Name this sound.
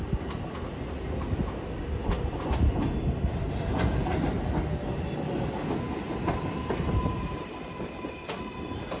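subway train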